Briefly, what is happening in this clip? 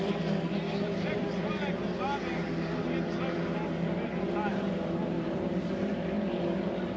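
2.5-litre class racing hydroplanes' inboard engines running at speed, a loud steady engine note whose pitch wavers slightly as the boats race.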